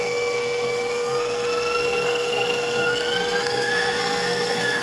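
Bowl-lift stand mixer running as it beats almond cream: a steady motor whine whose pitch slowly rises through the middle, then falls away near the end as the mixer winds down.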